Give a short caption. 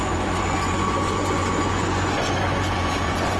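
Caterpillar D10T bulldozer's big diesel engine running close by. A deep low drone fades and returns a few times over a dense mechanical noise.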